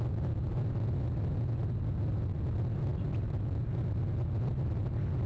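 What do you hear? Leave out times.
Loud, steady low rumble with a fainter hiss above it, unchanging throughout.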